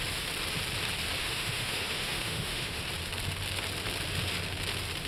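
Heavy wind-driven rain hitting a moving car's roof and windshield, heard inside the cabin as a steady hiss over a low road rumble.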